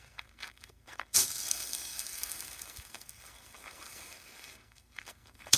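Dust being handled and thrown at a car: faint rustling, with two sharp rustling bursts, each followed by a brief hiss. The first comes about a second in, and the louder second just before the end, as a handful of dust is flung.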